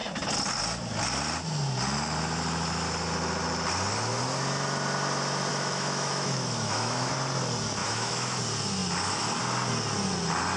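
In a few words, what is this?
diesel engine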